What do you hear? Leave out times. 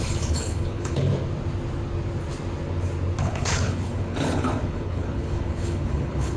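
Kitchen utensils knocking and clinking a few separate times.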